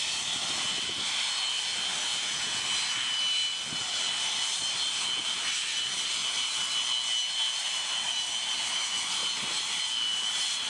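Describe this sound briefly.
The two Rolls-Royce Avon turbojets of an English Electric Canberra running at taxi power: a loud, steady, high-pitched turbine whine over a broad rush of jet noise.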